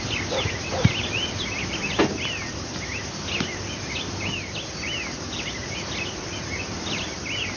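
Many small birds chirping, a dense run of short rising-and-falling chirps over a steady outdoor hiss, with a few soft knocks, the loudest about one and a half seconds in.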